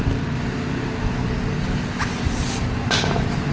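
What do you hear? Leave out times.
Socket ratchet on a scooter's oil drain plug being finished off and lifted away.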